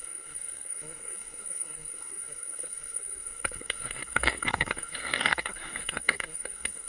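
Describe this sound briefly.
Crackling and knocking handling noise on a hand-held camera in two spells, over a steady hiss and a faint high-pitched whine.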